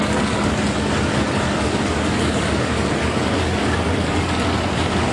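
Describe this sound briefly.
Tractor engines running loudly and steadily, a deep even drone with no revving.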